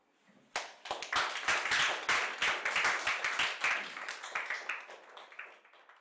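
Audience applauding the end of a talk. The clapping starts about a second in, thins out toward the end and cuts off abruptly after about six seconds.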